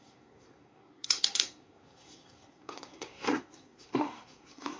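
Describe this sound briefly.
Soft plastic squeeze bottle being handled and squeezed in the hands: irregular short crinkling, crackling bursts of the plastic.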